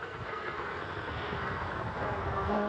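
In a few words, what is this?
rally car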